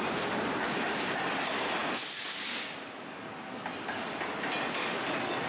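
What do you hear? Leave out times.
Double-stack intermodal freight cars of a passing train rolling by close at hand: a steady rumble and clatter of steel wheels on the rails.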